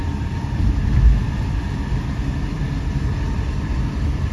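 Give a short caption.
Kei van driving, heard from inside the cabin: a steady low rumble of engine and road noise.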